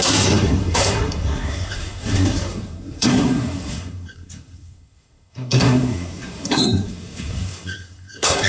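1979 Končar traction lift starting, travelling and stopping: a series of loud clunks and thuds from its machinery and doors, over a low running hum.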